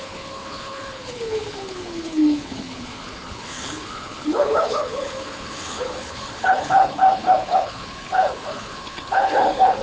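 A dog howling and whining faintly. One long note holds, then slides down in pitch. From about four seconds in come runs of short whimpering notes, and another falling whine near the end.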